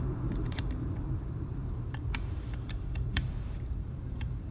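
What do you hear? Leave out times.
Scattered small sharp clicks, about eight spread out, of metal tweezers and a soldering iron tip touching a PlayStation 4 controller circuit board during hand soldering, over a faint steady low hum.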